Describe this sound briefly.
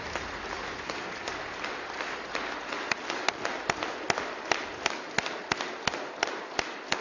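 A large audience applauding.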